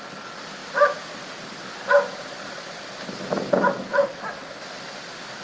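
A dog barking: two single barks about a second apart, then a quick run of three or four barks a little later.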